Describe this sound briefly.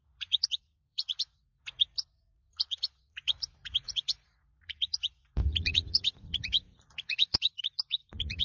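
European goldfinch twittering.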